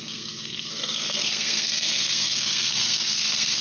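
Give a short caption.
Grouper fillets sizzling in lemon butter in a frying pan.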